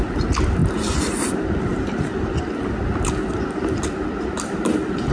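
Eating by hand: chewing and wet mouth clicks, with fingers squishing rice into beef curry. A few sharp clicks are scattered through, the loudest just before the end.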